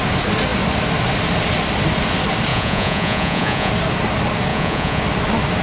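Interior running noise of a JR Hokkaido KiHa 183 series 5200 diesel railcar at speed: a steady low rumble of the train running on the rails, heard from inside the car.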